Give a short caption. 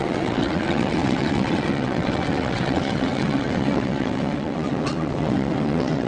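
Class 47 diesel-electric locomotive's Sulzer twin-bank V12 engine working hard under load, heard from just behind the engine as the train runs, with a few clicks of wheels over rail joints.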